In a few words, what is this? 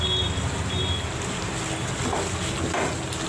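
frying pan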